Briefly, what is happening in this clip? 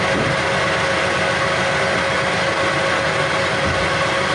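Chester Cub 630 centre lathe running.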